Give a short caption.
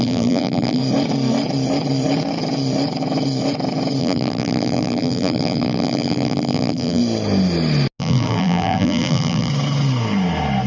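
Volkswagen car engines revved hard while parked, three cars in turn: the first revved up and down over and over.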